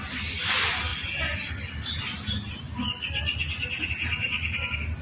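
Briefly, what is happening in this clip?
Steady high-pitched drone of insects from outdoors.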